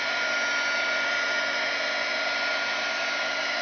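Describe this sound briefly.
Handheld heat gun running steadily, a rush of blown air with a steady whine from its fan, warming a copper-clad board.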